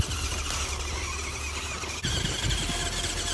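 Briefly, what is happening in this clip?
Electric drive of a Maisto Tech Ford Bronco RC toy truck whining as it drives over dirt and leaves, the whine rising and falling in pitch with the throttle.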